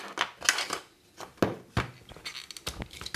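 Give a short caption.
3D-printed plastic mold frame pieces being pulled off the sides of cured plaster mold blocks and set down: irregular plastic clicks, scrapes and knocks.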